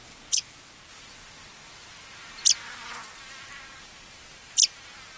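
Double-collared sunbird giving three short, sharp, high calls about two seconds apart.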